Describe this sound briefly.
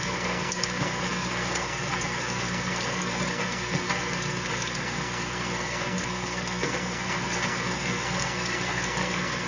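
Saltwater aquarium's circulation pump running steadily: a constant motor hum under the sound of moving water at the tank surface.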